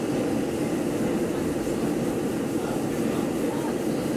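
New York City Subway 7 train car running through the tunnel, heard from inside the car: a steady, loud rumble of wheels on rail, with most of the weight in the low-middle range.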